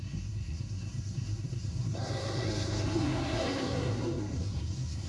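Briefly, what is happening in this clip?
A diesel locomotive's air horn sounding a multi-note chord over the steady rumble of a passing freight train.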